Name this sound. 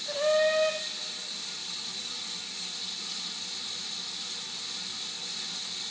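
steam whistle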